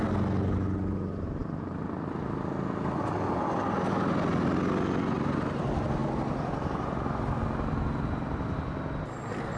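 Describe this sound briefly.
Scania V8 truck engines with open exhaust pipes running loud, the engine note rising and falling as they rev.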